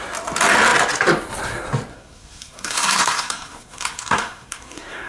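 Cured concrete stool casting scraping and crackling against the inside of a plastic bucket as it is worked loose and pulled out by hand. The noise comes in two rough spells, followed by a single knock about four seconds in.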